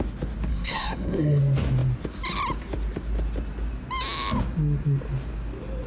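Young kitten mewing three times, high-pitched calls about a second and a half apart, the last one longer; its voice is hoarse from crying.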